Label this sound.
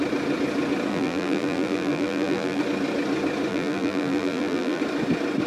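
convertible roof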